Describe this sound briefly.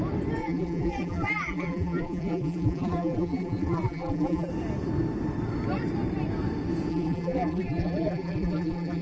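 Steady cabin roar of a jet airliner descending on approach with flaps extended, heard from inside the cabin at a window seat, with a few faint, steady high whining tones over it.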